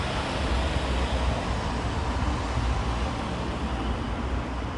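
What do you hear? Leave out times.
Cars passing on a town street: a steady traffic noise with an uneven low rumble.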